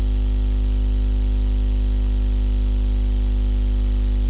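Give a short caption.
Steady electrical mains hum and buzz, low and unchanging, with a faint hiss above it.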